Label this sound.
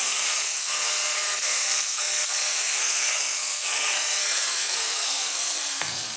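angle grinder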